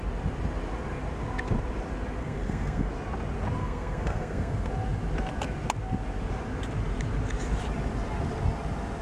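A car's power-operated convertible roof folding back: a steady mechanical hum over the running engine, with a few sharp clicks about five and a half seconds in as the roof panels move.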